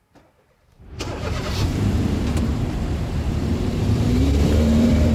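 Car driving off past. After about a second of quiet, engine and road noise come up suddenly and build to a peak about four and a half seconds in, where the engine note rises and falls.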